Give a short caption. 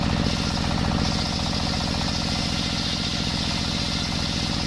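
Table circular saw driven by a belted single-cylinder diesel engine running steadily, its blade screaming as it rips lengthwise through coconut-wood beams.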